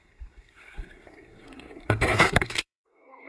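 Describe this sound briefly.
Handling noise on a GoPro camera: fingers rubbing and knocking against the camera housing in three bursts.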